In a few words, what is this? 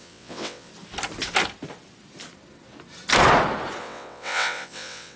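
door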